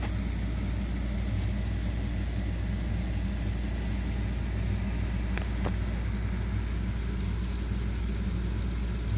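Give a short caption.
Steady low machine hum, unchanging throughout.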